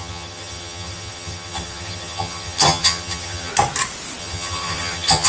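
A few small sharp clicks and taps, the loudest a little before three seconds in, as metal multimeter probe tips are moved over and pressed against the connectors of a small audio DAC.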